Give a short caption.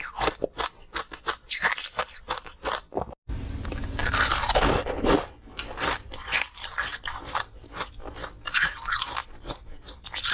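Coloured ice being bitten and chewed close to the microphone: dense, crackling crunches that go on throughout.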